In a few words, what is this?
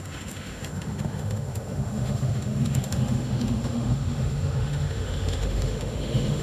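model train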